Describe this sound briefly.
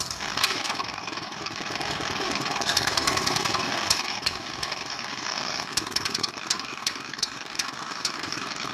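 A Petter M 4 hp single-cylinder stationary engine running steadily with a fast, even beat and sharp clicks over it. The sound gets louder and softer in stretches.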